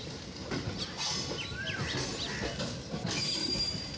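Passenger coaches rolling slowly past with no locomotive at their head, pushed in reverse, their wheels clacking over the rail joints roughly once a second. A bird calls now and then with a short rising-and-falling chirp.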